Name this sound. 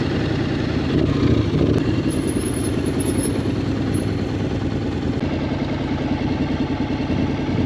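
motorcycle engine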